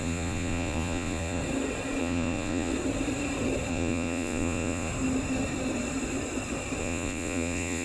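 Wind rushing over the microphone and tyre noise from a mountain bike rolling fast on asphalt, with a steady low hum running through it, strongest in the middle.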